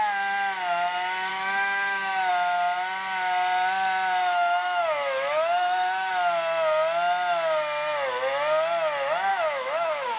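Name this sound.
grinder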